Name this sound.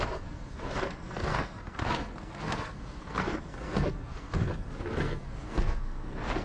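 footsteps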